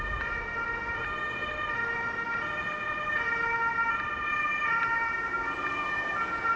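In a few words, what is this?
siren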